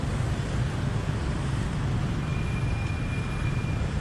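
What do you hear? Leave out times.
Steady city street traffic noise of cars and motorbikes, a continuous rumble.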